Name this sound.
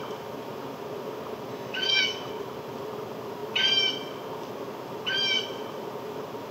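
animal call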